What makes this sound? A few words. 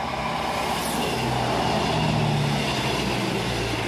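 train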